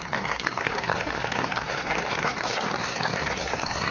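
Crowd applauding: the claps thicken quickly into dense, steady clapping, with a thin high steady tone joining about halfway through.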